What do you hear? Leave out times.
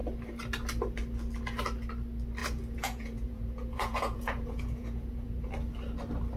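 Hands handling small pieces of fishing tackle.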